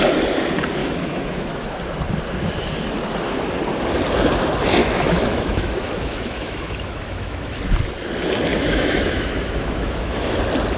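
Sea water surging and washing against the shore, swelling every few seconds, with wind rumbling on the microphone.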